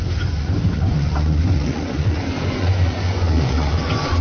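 Fishing boat's engine running under way, a loud, steady low rumble, with wind buffeting the microphone.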